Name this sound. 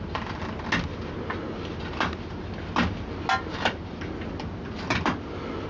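knife whittling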